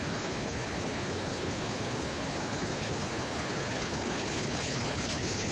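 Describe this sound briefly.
Floodwater from heavy rain rushing in a loud, steady rush.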